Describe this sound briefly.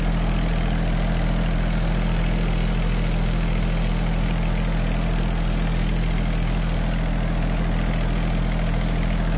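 Riding cultivator's engine idling at a steady, unchanging speed, with a constant low hum.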